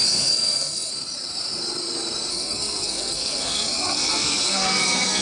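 Electric passenger train rolling along the platform, its wheels squealing in a high tone that fades about half a second in, then steady rolling noise with fainter squeals near the end.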